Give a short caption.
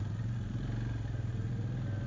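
ATV engine running steadily on a slow trail ride, with small rises and falls in throttle.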